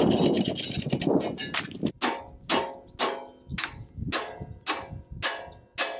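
Hammer striking the steel pulley on an electric motor's shaft: an even run of ringing metal blows, about two a second, starting about two seconds in after a stretch of rough noise.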